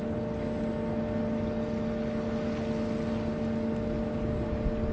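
A boat's engine running steadily: an even, unchanging hum over a haze of water and wind noise.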